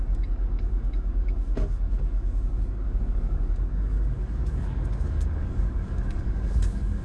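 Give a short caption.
Cabin noise of a Toyota LandCruiser 70 series on the move: steady low engine and road rumble.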